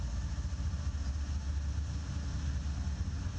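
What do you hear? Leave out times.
Diesel freight locomotives. First the engines and wheels of passing Norfolk Southern locomotives.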